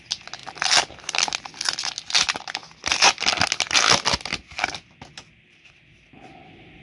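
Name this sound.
booster pack wrapper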